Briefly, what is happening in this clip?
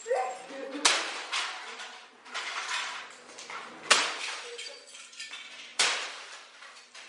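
A yellow-handled hammer smashing breakable objects.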